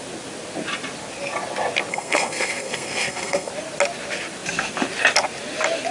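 Scattered light clicks and knocks, a few sharper ones in the middle, from objects or utensils being handled. A dove coos faintly near the end.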